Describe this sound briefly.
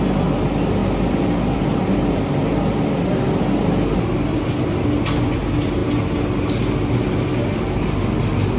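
Olive oil mill machinery running steadily, with a constant low hum.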